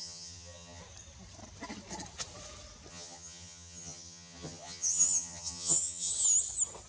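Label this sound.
monkey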